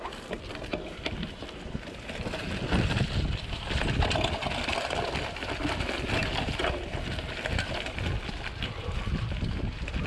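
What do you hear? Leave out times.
Mountain bike being ridden along a dirt trail: wind buffeting the microphone in surging gusts, tyres running over dirt, and irregular rattles and knocks from the bike.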